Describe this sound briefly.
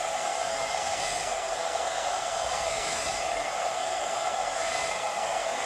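Handheld hair dryer running steadily, a rush of air with a steady whine on top, blowing on the glued edge of a lace frontal wig to dry the edge-booster adhesive.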